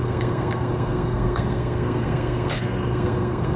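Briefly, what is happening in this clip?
Steel Allen wrench clinking against a bolt head and steel bracket as it is fitted and turned to loosen the bolt: a few sharp metallic clicks.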